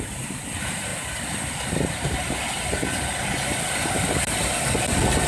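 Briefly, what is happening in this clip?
Case IH cotton picker running as it harvests.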